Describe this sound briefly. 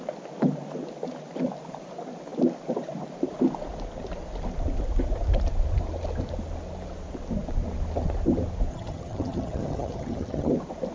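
Small waves lapping against the hull of a drifting bass boat, an irregular run of soft slaps and knocks, with a low wind rumble on the microphone coming and going.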